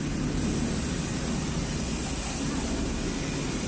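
Hot air PVC welding machine running, a steady rushing noise with a low hum, as it welds a rope hem into PVC sheet.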